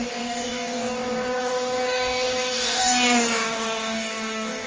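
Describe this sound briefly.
Racing scooters' engines running at high revs on track, several at once, their pitch rising and falling as riders pass.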